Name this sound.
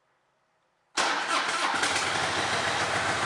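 motorcycle engine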